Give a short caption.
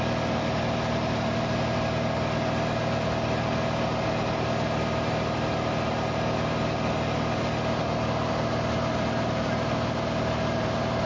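Small high-wing plane's piston engine and propeller running steadily in level flight, heard from inside the cabin as a loud constant drone with several steady tones.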